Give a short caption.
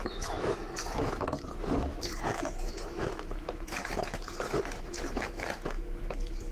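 Frozen ice being crunched and chewed in the mouth: a quick, irregular run of sharp crackles and crunches.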